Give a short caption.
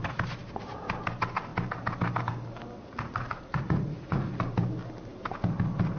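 Light, irregular clicks and taps from fingers sticky with glue and metal tweezers handling small scenery pieces on a diorama base.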